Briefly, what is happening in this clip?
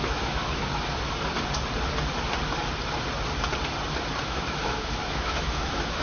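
Steady rain falling in a thunderstorm: an even hiss with a low rumble underneath and a few sharp drop ticks close by.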